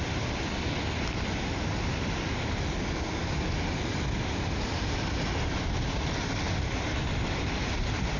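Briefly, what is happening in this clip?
Water rushing over a dam spillway, a steady noise, with wind buffeting the microphone.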